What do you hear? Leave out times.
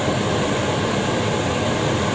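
Riello R40 G10 oil burner firing: the steady, even noise of its blower fan and flame, with no breaks.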